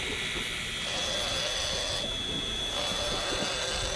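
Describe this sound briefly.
A motor running steadily, with a thin high whine and a lower hum, over wind and sea noise.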